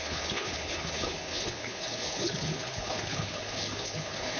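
Cold water running steadily from a kitchen tap onto cooked wheat noodles in a metal sieve and splashing into a stainless steel sink: the noodles being rinsed under the cold tap to cool them quickly after boiling.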